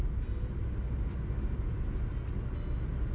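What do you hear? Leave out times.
Steady low rumble of cabin noise in a Mercedes-Benz S 400 d (W222) driving at road speed: road, tyre and drivetrain noise with no change in pace.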